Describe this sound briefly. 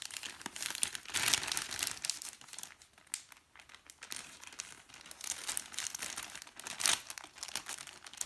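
Plastic courier mailer bag crinkling and rustling in the hands as it is slit and torn open with a small pocket knife.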